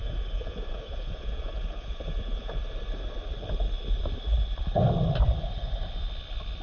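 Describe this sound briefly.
Scuba diver breathing underwater through a regulator, heard through the camera housing.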